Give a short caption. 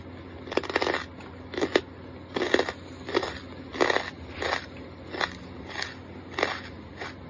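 Close-miked chewing of crunchy charcoal.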